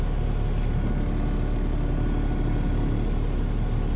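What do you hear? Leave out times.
Tow truck's engine idling steadily, with a few short light metallic clicks over it.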